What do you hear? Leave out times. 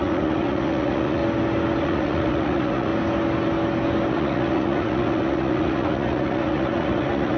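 Steady mechanical hum of laboratory equipment: two constant low tones over an even, fan-like hiss.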